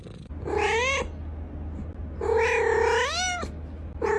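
Tabby cat meowing three times: a short rising meow, a longer drawn-out meow that lifts in pitch at its end, and a brief third meow.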